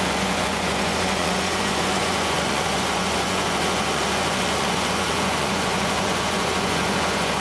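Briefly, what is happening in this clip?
John Deere 4230 tractor's six-cylinder diesel engine idling steadily, heard up close at the engine bay.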